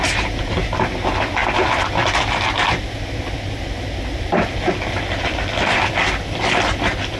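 White cardboard packaging being handled: faint rustling, scraping and light knocks, with one sharper knock about halfway through. A plastic bag crinkles near the end.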